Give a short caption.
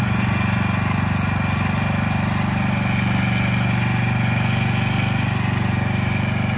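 Riding lawn tractor's engine running steadily with the mower blade disengaged, as the tractor drives itself along its path; the sound grows gradually fainter as it moves away.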